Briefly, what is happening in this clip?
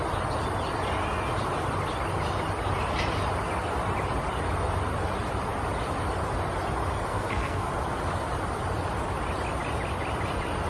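Steady outdoor background noise with a low rumble, and faint, scattered calls of distant birds.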